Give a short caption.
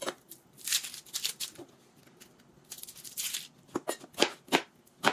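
A yellow onion being peeled by hand: dry papery skin crackling and tearing, with many short, sharp, irregular taps and clicks on a plastic cutting board.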